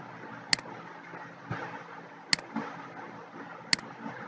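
Three sharp computer-mouse clicks over a steady background hiss.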